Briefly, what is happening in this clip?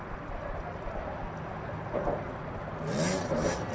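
Small children's dirt bike engine running at idle.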